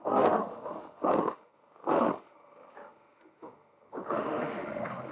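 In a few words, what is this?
snow blower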